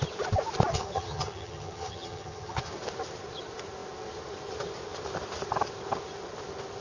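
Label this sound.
spade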